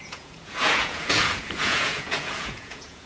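Handling noise: rustling, then a sharp knock about a second in, followed by more rustling and scraping.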